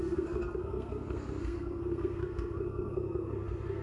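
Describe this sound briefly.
A car engine idling: a steady, even low rumble that does not change.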